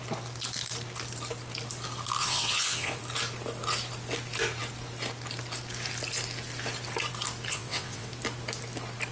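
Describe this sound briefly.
Close-up chewing and crunching of spicy green papaya salad and fried fermented fish, wet crackly mouth sounds coming in quick irregular bites.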